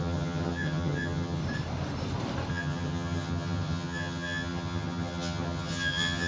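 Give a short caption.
PAZ 4234-04 bus heard from inside the cabin, its engine droning low as it slows, with short high squeaks from the brakes.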